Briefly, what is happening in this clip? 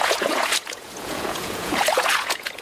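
Footsteps splashing and sloshing through shallow floodwater as two people wade along, in irregular strides.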